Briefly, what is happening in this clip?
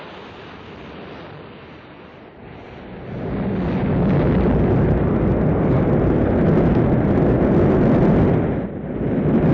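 Rocket engines igniting and firing at liftoff, a dense rumble with no distinct tones.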